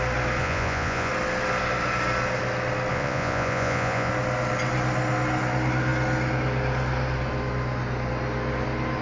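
Heavy diesel machinery running steadily: a constant low engine hum with several steady whining tones above it, without breaks or sharp knocks.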